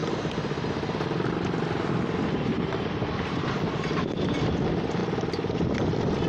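Steady road traffic noise: motor vehicles running close by, with a dense rush of noise over the microphone of a phone carried on a moving bicycle.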